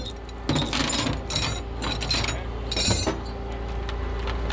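Steel tow chains clinking and rattling as they are pulled out of a tow truck's side compartment: several separate metallic jangles over a steady low hum.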